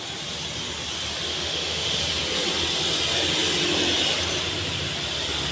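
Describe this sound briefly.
Street traffic noise.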